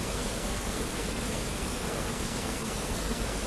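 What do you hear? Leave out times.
Steady pink noise: a constant, even hiss with a low rumble underneath and no changes.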